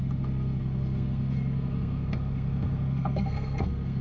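Toyota Tacoma engine idling steadily. A few metal clinks and a single clunk come near the end as a hitch ball mount is slid into the truck's receiver.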